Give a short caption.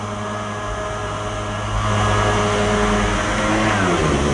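Low sustained drone in a film soundtrack, fading in from near silence and swelling steadily in loudness.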